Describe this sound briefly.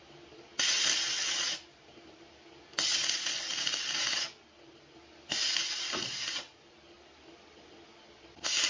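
Stick (arc) welding.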